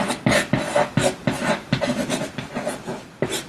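Chalk writing a word on a small chalkboard: a faint run of quick, irregular scratches and taps, several a second.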